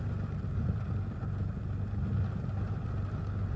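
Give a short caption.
Heavy rain falling on a car, heard from inside the cabin, with a steady low rumble underneath.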